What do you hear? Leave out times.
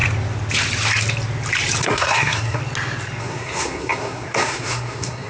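Large fish-cutting knife chopping a yellowfin trevally on a wooden log block: irregular sharp knocks as the blade strikes through the fish into the wood, with scraping between strokes.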